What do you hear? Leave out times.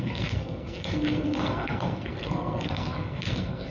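Kitten chewing and crunching a piece of fish on brown paper: faint, irregular clicks and crackles of chewing.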